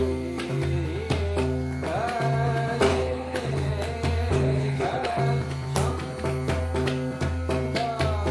Le Village, Brénaz, France - 2019-05-25 raga de la nuit
raga de la nuit, avec mohan shyam